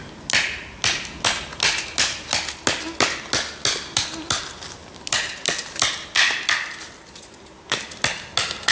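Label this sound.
knife chopping wood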